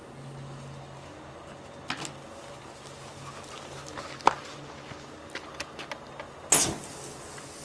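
Wood fire in a metal fire basket crackling with scattered sharp pops, then one loud burst about six and a half seconds in as the fire flares and throws up sparks.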